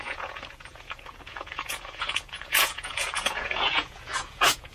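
Gloved hands rustling and crinkling the plastic bags of mushroom cultivation blocks while pulling a lion's mane mushroom off its block, a faint irregular crackling with a few sharper snaps.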